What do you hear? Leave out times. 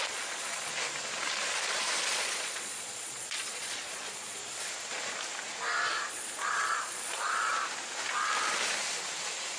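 Tent fabric rustling as it is picked up and handled.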